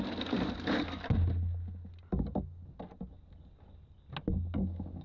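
Hard plastic cooler lid being handled with a rustle, then shut with a loud hollow thump about one and a half seconds in. Several lighter knocks and clacks follow, with one sharp knock about four and a half seconds in.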